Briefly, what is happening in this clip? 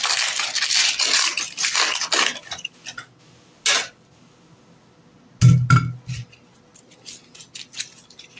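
Aluminium foil crinkling and tearing as it is peeled off balls by hand, in three long bouts. Each bout opens with a soft knock.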